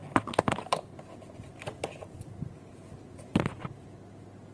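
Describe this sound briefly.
Light clicks and knocks from hands handling a toy bubble gun and its packaging.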